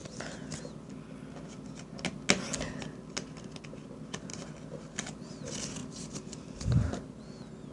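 Trading cards being handled and set down on a table: scattered light clicks and taps, with a soft low thump about six and a half seconds in.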